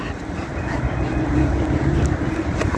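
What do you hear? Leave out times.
German Shepherd panting, tired out from play.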